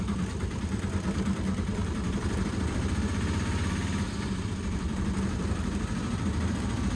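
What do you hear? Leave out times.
Tuk-tuk (auto-rickshaw) engine running steadily as it drives, heard from inside the passenger cab.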